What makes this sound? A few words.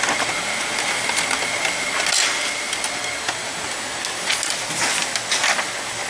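printer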